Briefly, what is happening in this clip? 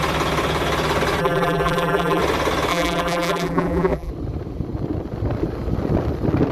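A river ferry's inboard marine engine running steadily close up, just after starting.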